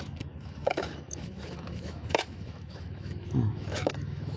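Kitchen knife scraping along the skin of whole raw fish: about four short, sharp scrapes. A low steady hum comes in about three and a half seconds in.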